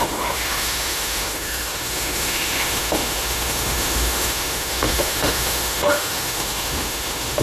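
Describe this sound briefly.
Sliced steak and peppers frying in a nonstick skillet with a steady sizzle.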